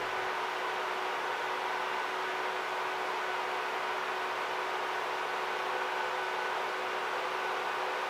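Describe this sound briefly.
Steady hum of a video projector's cooling fan: an even hiss with a few steady tones that does not change.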